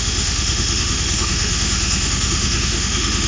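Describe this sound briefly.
Vladimirets T-25A2 tractor's two-cylinder air-cooled diesel engine running steadily while the tractor pulls a wheel rake through cut hay.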